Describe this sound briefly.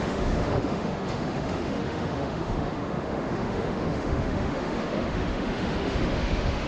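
Steady rush of whitewater in a river rapid, heard up close from a kayak running it.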